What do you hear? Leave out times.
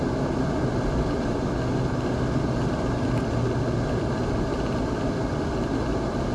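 Steady road noise of a car cruising at highway speed, heard from inside the cabin: tyre rumble with a low engine hum.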